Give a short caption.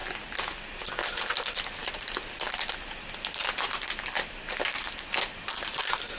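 Plastic snack packet crinkling and crackling in the hands in irregular bursts as it is struggled open.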